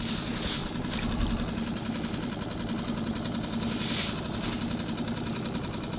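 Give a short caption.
Skiff's outboard motor idling steadily.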